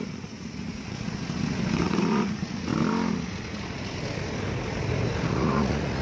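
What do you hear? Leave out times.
Dense road traffic heard from a moving motor scooter: motorcycle and car engines running through slow, congested traffic.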